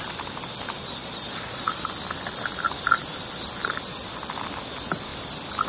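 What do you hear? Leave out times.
A steady, high-pitched chorus of insects trilling without a break.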